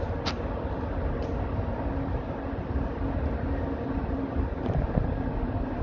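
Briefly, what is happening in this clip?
A train approaching from a distance, heard as a low, steady rumble.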